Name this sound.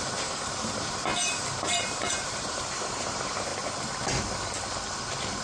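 stirring pot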